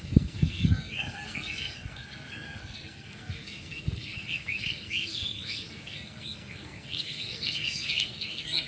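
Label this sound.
bird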